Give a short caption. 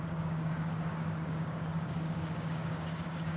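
A pigeon cooing over and over in short repeated calls.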